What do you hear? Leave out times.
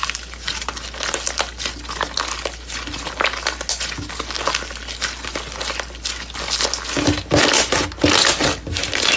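Thick green slime being poked, pressed and stretched by hand, giving many sharp crackling pops in quick succession.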